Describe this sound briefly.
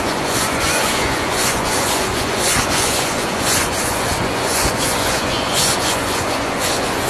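Handling noise of a phone carried while walking: rubbing and light scraping against the microphone, with soft irregular ticks over a steady background hum.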